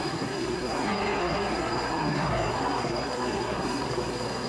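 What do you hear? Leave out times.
A steady mechanical drone with several constant whining tones runs throughout. Over it come a few brief knocks and short bursts of noise from racquetball play on the court.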